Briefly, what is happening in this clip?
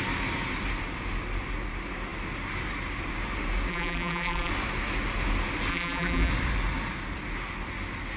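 Airflow rushing over a GoPro HD 960's microphone on a paraglider in flight.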